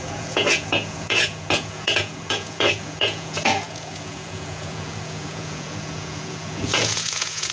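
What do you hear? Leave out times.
Garlic frying in oil in a wok, with a spatula scraping and knocking against the pan in quick strokes.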